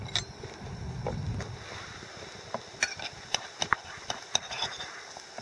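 Metal fork clicking and scraping against a small camping frying pan while turning slices of bread frying in butter, over a faint sizzle. The clicks come in a quick run from about halfway through.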